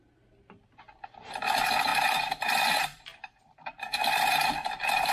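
Chain hoist running in two short bursts about two seconds apart, its chain rattling through the hoist as it lifts a cast-iron mill table in a sling.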